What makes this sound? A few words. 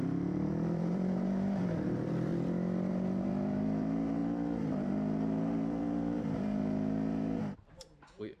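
motorcycle engine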